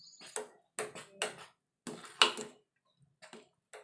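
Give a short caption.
Metal ladle knocking and scraping against a stainless steel pot while stirring thick sweet pongal.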